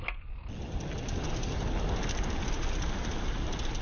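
Mountain bike coasting down a rough dirt trail: tyre rumble, wind on the handlebar-mounted camera and a steady clatter from the bike, a little louder from about half a second in.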